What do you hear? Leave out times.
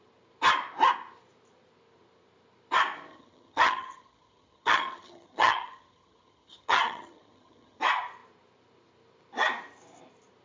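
A Chihuahua barking at its own reflection in a mirror: about twenty short barks, mostly in quick pairs.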